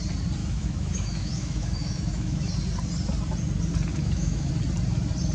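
Outdoor ambience: a steady low rumble, with small birds giving repeated short, high chirps throughout.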